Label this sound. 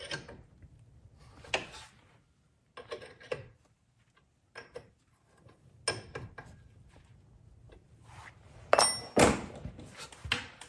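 hand tools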